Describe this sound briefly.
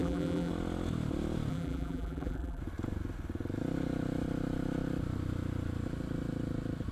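Kawasaki KLX 250's single-cylinder four-stroke engine heard from the rider's position: it runs under way with its note shifting as the bike slows.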